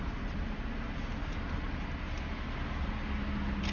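Steady low rumble of a vehicle idling, heard from inside the car's cabin.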